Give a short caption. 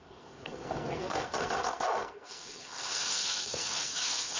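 Socket wrench and steel bolts clicking and clinking as a car's front engine mount is unbolted.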